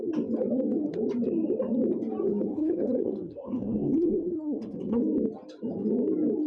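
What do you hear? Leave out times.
Domestic pigeons cooing, many coos overlapping in a continuous chorus.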